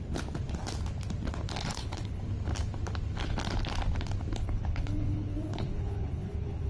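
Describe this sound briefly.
Plastic packaging crinkling and rustling as hands handle it, in irregular bursts of sharp crackles.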